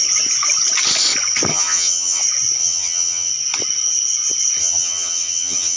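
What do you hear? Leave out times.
Insects shrilling steadily at a high pitch, with a rapid pulsing, over the soft irregular crunch of footsteps on a gravelly forest trail. Three short, louder scuffs stand out.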